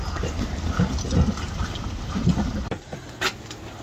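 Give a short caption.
Farmyard chickens and Muscovy ducks feeding at a trough: scattered quick pecking clicks and short, low calls.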